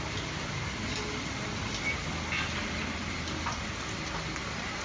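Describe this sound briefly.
Street ambience: a steady hum of traffic with scattered light knocks and clicks.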